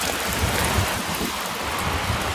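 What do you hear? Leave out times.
Storm wind and rain, with gusts buffeting the microphone in a rumble that rises and falls.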